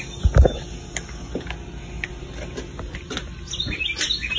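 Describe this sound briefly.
Small birds chirping in the background.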